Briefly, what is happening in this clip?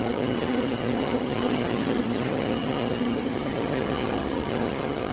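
Freight train's container and flat wagons rolling past at speed, the wheels clicking steadily over the rail joints.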